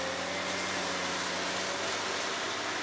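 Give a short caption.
Caterpillar 385C hydraulic excavator's diesel engine running under load through a dig-and-load cycle, its pitch dipping and rising as the hydraulics swing and dig.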